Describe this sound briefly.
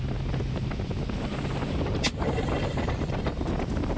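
Small boat's motor running under way, with wind buffeting the microphone and water rushing past the hull.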